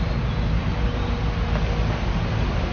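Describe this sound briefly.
Heavy diesel machinery, a working excavator, running steadily with its engine note shifting as it works, and a couple of brief knocks.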